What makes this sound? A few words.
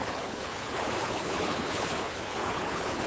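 wind and waves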